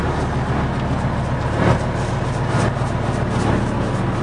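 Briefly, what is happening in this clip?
Fishing boat's engine running steadily in a low drone.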